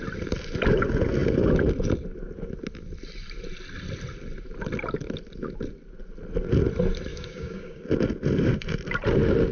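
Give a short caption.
Shallow lake water surging and sloshing over a pebble bed, heard through an underwater camera.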